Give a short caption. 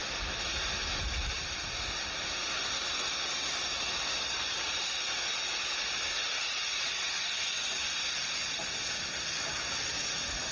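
Steam hissing loudly and steadily from NSW AD60 Beyer-Garratt steam locomotive 6029.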